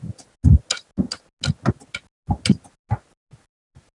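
Computer keyboard being typed on: a quick, uneven run of individual keystroke clicks, about three a second.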